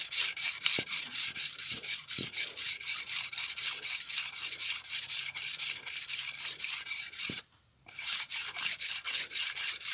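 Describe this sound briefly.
A curved knife sharpened on a wooden sharpening board, the blade stroked fast back and forth along it: a quick, even scraping rasp in long runs with short pauses and a few brief bursts between them.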